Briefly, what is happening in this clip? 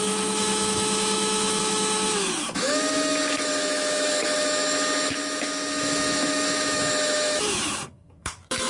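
Small electric motor driving the pump of a homemade hydraulic press, whining as it pumps oil to push the ram down onto an aluminium can.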